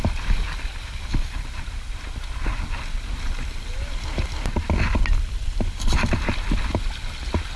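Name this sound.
shore waves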